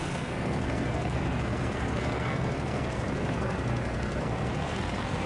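A propeller biplane's engine droning as the plane sweeps low overhead. It opens with a sudden loud rush, then settles into a steady engine drone with an airy rush of flight over it.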